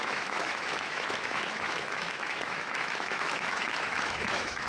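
Audience applauding, a steady dense clapping with a few louder single claps standing out near the end.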